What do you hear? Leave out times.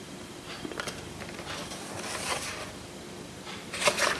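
Plastic blister pack with a card back, holding a miniature truck, being handled: faint crinkles and rustles.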